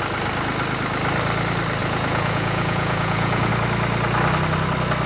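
Tractor engine idling with an even chugging pulse, growing a little louder about a second in and shifting slightly in pitch near the end.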